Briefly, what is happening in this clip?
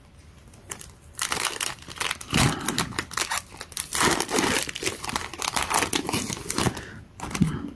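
A Yu-Gi-Oh! booster pack's foil wrapper being torn open and crinkled.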